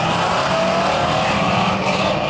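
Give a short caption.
Pontiac Firebird Formula's V8 at full throttle on nitrous during a quarter-mile drag pass, its note climbing in pitch and slowly fading as the car pulls away down the strip.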